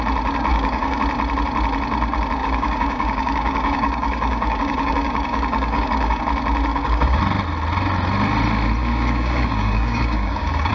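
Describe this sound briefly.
ATV engine running steadily.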